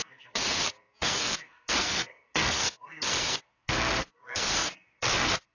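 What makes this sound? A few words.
static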